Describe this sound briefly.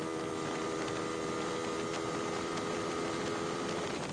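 Suzuki Raider motorcycle engine accelerating.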